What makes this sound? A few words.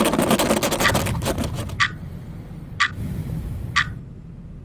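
clock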